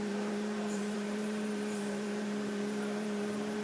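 Steady machine hum: a constant low droning tone with one higher overtone over an even hiss, unchanging throughout.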